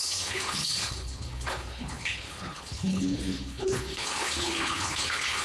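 Tap water pouring from a wall faucet and splashing into a metal basin as a baby monkey is rinsed under the stream, with short hand splashes, the loudest about three and a half seconds in.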